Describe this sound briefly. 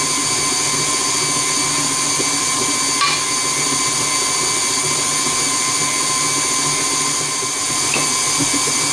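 Electric mixer running steadily at speed, creaming butter, light brown sugar and golden syrup into a batter, with a steady whine.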